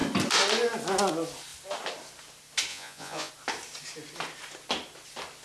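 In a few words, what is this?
voice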